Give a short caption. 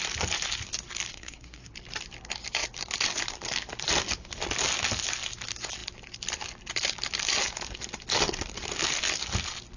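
Foil trading-card pack wrappers being torn open and crinkled by hand. The crackling comes in irregular spurts that come and go.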